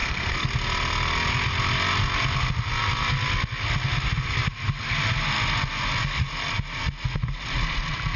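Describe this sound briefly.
Modified 196cc Honda GX200-type single-cylinder four-stroke kart engine, tuned to about 24 hp, running hard on track. Its note rises and falls repeatedly as the kart accelerates out of corners and slows into them.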